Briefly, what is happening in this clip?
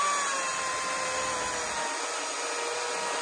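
Makita XGT 40V 18-inch cordless chainsaw cutting through a log: a steady high motor-and-chain whine that sags slightly in pitch under load and climbs as the bar clears the wood. Several cuts, separated by brief breaks.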